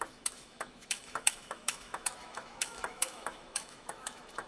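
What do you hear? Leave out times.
Table tennis ball struck back and forth in a long rally.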